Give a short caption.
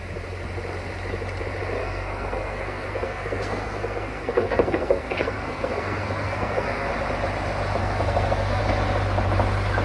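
Mercedes-Benz Actros 1843 semi-truck with a tipper trailer driving past on a dirt road.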